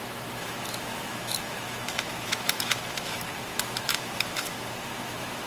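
Scattered small, sharp metal clicks and ticks of a precision screwdriver unscrewing a tiny screw beside a laptop hard drive, over a faint steady low hum.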